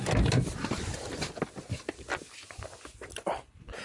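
Handling noise as a smartphone is unplugged from its charging cables and taken out of a dashboard holder: a couple of loud knocks in the first second, then scattered small clicks and rustles.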